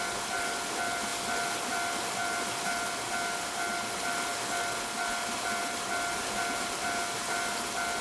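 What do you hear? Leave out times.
Railway level-crossing warning bell ringing on and on, an evenly repeating ding at a fixed pitch, over a steady hiss.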